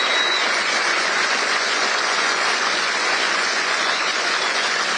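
Large crowd applauding steadily, with a brief high whistle in the first second.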